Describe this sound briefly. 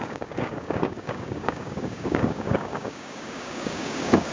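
Gusty snowstorm wind buffeting the microphone: an uneven rushing broken by repeated short thumps of gusts.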